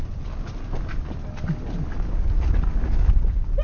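Heavy low rumble with scattered rattles and clicks, swelling in the second half: the metal-pipe frame of a pedal-powered polar bear art car being pushed and rolled along.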